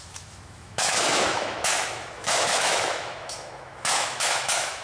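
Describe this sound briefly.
Blank-fire gunfire from a reenacted firefight: irregular single shots and quick bursts of several rounds, each shot ringing out and dying away briefly.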